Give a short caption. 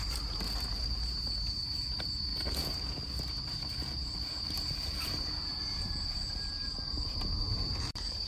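Insects singing in the grass, a steady high-pitched chorus that never stops.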